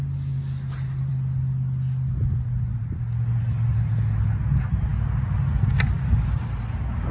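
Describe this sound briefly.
Wind buffeting the microphone outdoors, heard as a steady low rumble.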